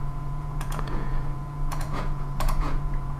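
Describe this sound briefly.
Computer mouse clicking several times at irregular intervals, some clicks in quick pairs, over a steady low electrical hum.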